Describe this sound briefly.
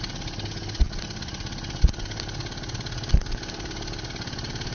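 A small boat's engine idling steadily.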